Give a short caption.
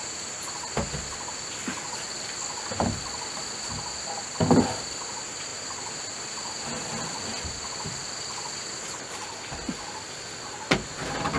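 Sawn wooden planks knocking and thudding against a wooden floor frame as they are handled and laid, in scattered single knocks and short clusters.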